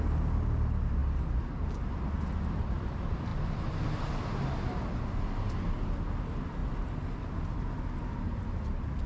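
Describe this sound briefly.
City street traffic: a steady low rumble of cars.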